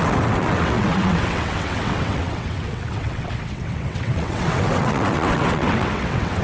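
Gentle surf washing up the beach, swelling twice: about half a second in, then more strongly around four and a half to five and a half seconds in. A low wind rumble on the microphone runs underneath.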